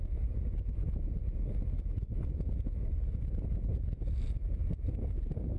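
Wind rumbling on the microphone of a camera carried aloft by a helium balloon: a loud, steady low rumble.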